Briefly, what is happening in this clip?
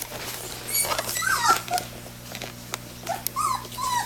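Nearly four-week-old puppies whining and whimpering.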